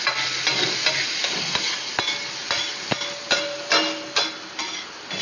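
Minced meat sizzling as it fries in a hot pan while a spatula stirs and turns it. From about two seconds in, the spatula knocks and scrapes sharply against the pan about once or twice a second.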